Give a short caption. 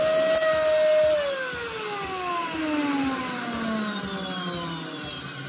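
LG C3249 NT canister vacuum cleaner's motor running with a steady whine.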